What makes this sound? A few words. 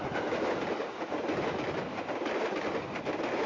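electric train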